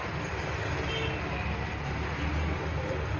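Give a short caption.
Steady road-traffic rumble.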